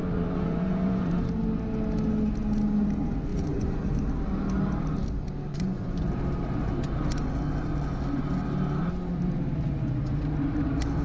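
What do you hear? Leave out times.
Turbocharged four-cylinder engine of a tuned Abarth 595 running hard at speed.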